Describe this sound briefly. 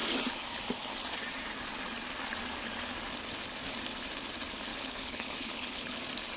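Duck curry frying in oil in a pan, with a steady sizzle.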